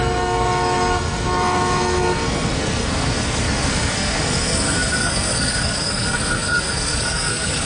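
Busy wet city street traffic: a two-note vehicle horn blows twice in the first couple of seconds over a steady wash of engines and tyres on the wet road. A thin, steady high whine joins about halfway through.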